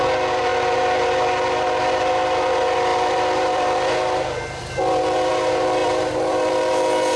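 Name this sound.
train horn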